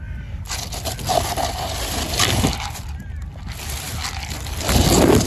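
Thin plastic carrier bag rustling and crinkling as a hand rummages through it, with louder swells about two and a half seconds in and again near the end.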